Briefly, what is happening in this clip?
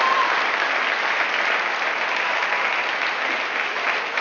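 Theatre audience applauding steadily as the dancer takes her bow.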